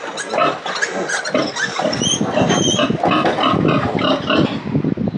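Piglets grunting rapidly, with a few short high squeals about one and a half to two and a half seconds in.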